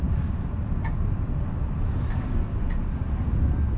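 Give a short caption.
Passenger train running along the track, heard from inside the coach as a steady low rumble.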